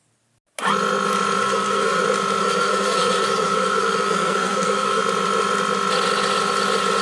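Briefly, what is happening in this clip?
Small metal lathe running steadily, its motor and gear train giving a whine made of several steady tones.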